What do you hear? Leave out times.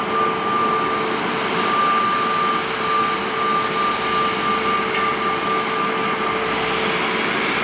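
Airbus A321neo's jet engines running at taxi power: a steady whine and rush.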